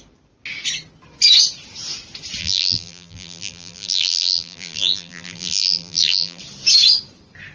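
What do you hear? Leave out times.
Lovebirds chirping in sharp, high calls.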